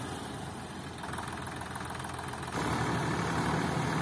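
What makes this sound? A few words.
tractor engine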